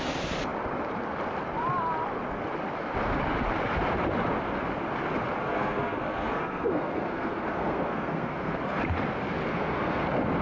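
Steady rush of creek water pouring down the natural rock chute of Oak Creek at Slide Rock, growing a little louder about three seconds in.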